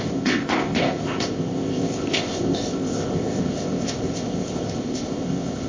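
Hands patting and slapping aftershave balm onto the face, three sharp slaps in the first second, then only faint light pats.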